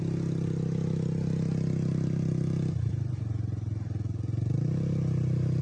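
ATV engine running steadily, its pitch dropping about halfway through and rising again a couple of seconds later as the throttle eases off and opens up.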